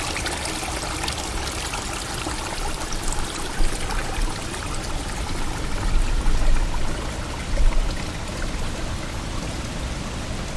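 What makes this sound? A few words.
running water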